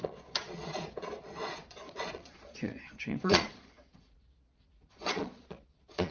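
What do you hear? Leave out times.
Hand tools shaping a wooden axe handle: repeated rasping strokes of a file or rasp across the wood, mixed with drawknife cuts, as the upper end is chamfered.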